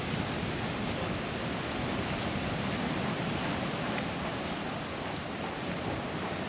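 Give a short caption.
Steady rush of sea surf on the shore.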